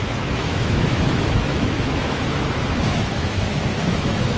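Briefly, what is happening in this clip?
Heavy rain pouring down onto a waterlogged street: a loud, steady hiss of downpour.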